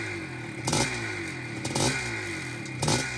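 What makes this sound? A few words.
motorcycle engine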